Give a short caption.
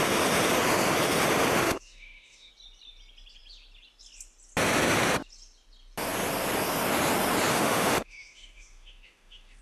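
Pressure washer spraying water onto a car's paint in long bursts.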